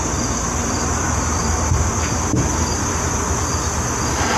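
Crickets chirping in a steady high trill, with two light knocks about two and two and a half seconds in, the second louder, as the carburetor body is handled.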